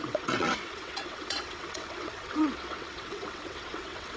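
Metal camp pots and bowls clinking and knocking a few times, the loudest about half a second in, over a steady rush of running water.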